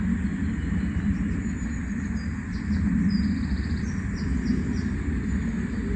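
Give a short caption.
Riverbank ambience: a steady low outdoor rumble.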